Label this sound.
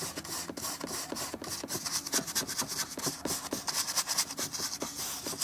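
paintbrush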